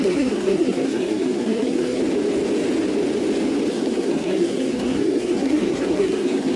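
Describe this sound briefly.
Loaded coal gondola wagons of a long freight train rolling past, their steel wheels on the rails making a steady, loud, unbroken noise.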